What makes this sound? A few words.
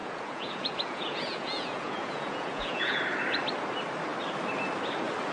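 waterfall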